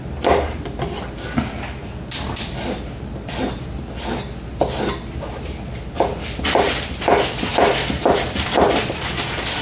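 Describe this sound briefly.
Chef's knife chopping apple on a cutting board.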